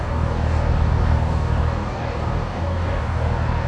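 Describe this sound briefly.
A heavy diesel engine runs steadily at a constant speed.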